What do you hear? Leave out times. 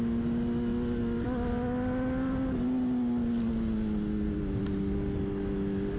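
Honda CBR600RR's inline-four engine running at steady mid revs while riding, its pitch easing up and down a few times, over a steady rush of wind noise.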